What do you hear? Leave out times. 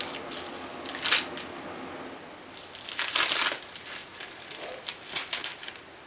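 Paper packing crinkling and rustling in irregular bursts as a small individually wrapped package is handled and unwrapped.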